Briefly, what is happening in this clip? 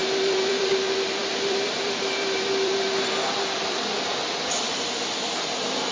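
ATC CNC router with HSD spindle running: a steady rushing machine noise.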